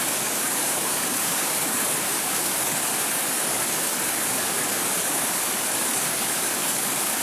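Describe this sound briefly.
Stream water flowing in a steady, continuous rush.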